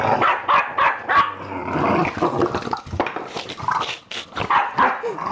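Small dog barking and growling in quick, irregular yaps: a territorial warning at another dog in its house.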